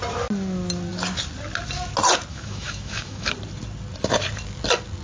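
Metal spatula scraping and knocking against a metal wok as chicken stir-fry with basil is tossed. There are a few sharp clanks, the loudest about two seconds in.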